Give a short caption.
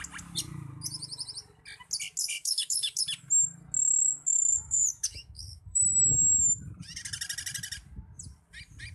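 Cucak keling (Asian glossy starling) calling in a varied, busy series: fast rattling and clicking chatters, short shrill whistles and a few sharp loud clicks, with short pauses between phrases.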